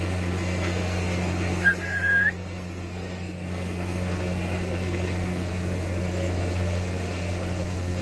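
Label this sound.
whistle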